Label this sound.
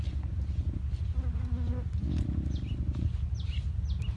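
buzzing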